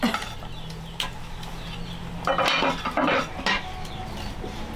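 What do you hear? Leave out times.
Kitchen clatter of a pan and utensils.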